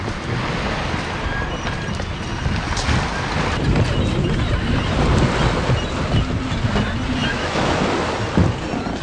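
Wind buffeting the microphone over small waves washing up a shingle beach, with one sharp knock about eight and a half seconds in.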